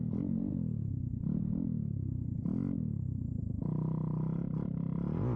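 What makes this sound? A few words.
snow bike engine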